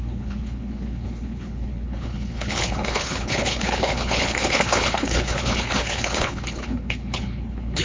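Plastic snack bag inside a cracker box crinkling and rustling as it is pulled at by hand, trying to tear the sealed bag open. The crinkling starts about two and a half seconds in and dies down near the end.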